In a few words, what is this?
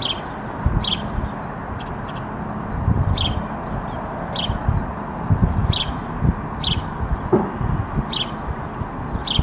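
bird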